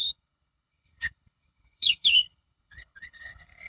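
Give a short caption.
Oriental magpie-robin (kacer) singing.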